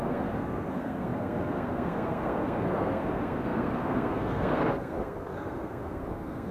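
Wind buffeting the microphone of a camera riding on a moving bicycle: a loud, steady rumble that eases near the end.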